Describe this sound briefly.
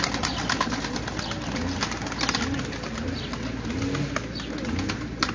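A flock of Van pigeons cooing, with wings flapping as birds land and move about on the ground.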